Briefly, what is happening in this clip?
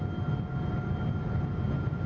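Boeing 777-200 cabin noise on descent: the jet engines and rushing air make a steady deep rumble, with a few faint steady whining tones over it.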